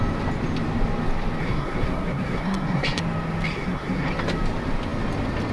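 John Deere tractor engine running steadily at working revs, heard from inside the cab as a dense low rumble, with a steady hum that comes in about two seconds in and drops out past the middle, and a few light clicks.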